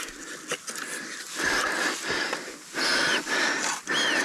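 A man breathing heavily in several breaths about a second apart, with a few light clicks as a plastic trail camera case is handled and opened.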